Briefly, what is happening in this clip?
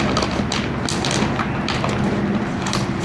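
A feral tabby cat chewing beef jerky close to the microphone: irregular small clicks and crunches.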